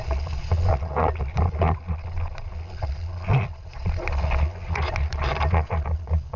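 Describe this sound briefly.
Wind buffeting the action-camera microphone in a steady low rumble, with water hissing and splashing irregularly as a windfoil board rushes over choppy water.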